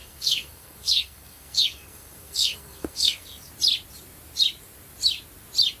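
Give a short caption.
Sparrow chirping.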